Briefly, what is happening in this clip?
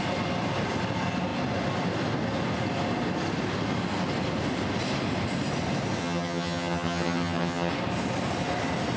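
Double-stack container well cars of a freight train rolling steadily past, a continuous noise of steel wheels on rail.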